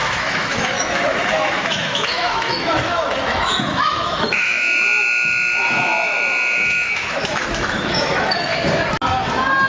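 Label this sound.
buzzer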